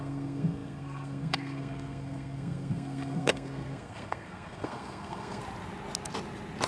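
A steady low motor hum that cuts off about three and a half seconds in, with a few sharp knocks scattered through.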